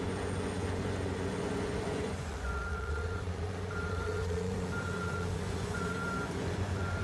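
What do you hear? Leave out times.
Caterpillar 980 wheel loader diesel engines working steadily under load.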